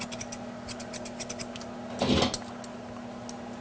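Thinning shears snipping at a dog's coat: a run of faint, quick snips, several a second, with a brief louder noise a little past the middle.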